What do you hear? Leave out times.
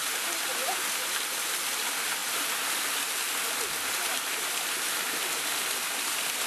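Steady rush of a mountain stream pouring over waterfalls: an even hiss of water, strongest in the upper range, with little low rumble.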